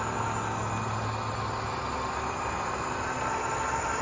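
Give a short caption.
Battery-electric T1H2 helicopter tug driving on its tracks, a steady mechanical hum with a thin high whine.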